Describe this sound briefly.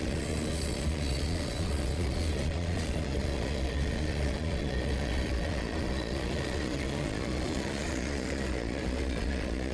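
Freight cars of a mixed manifest train rolling past close by: a steady, loud rumble of steel wheels on the rails.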